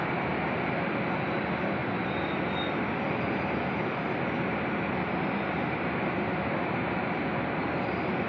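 Passenger train coaches rolling past a platform: a loud, steady noise of wheels running on the rails, without let-up.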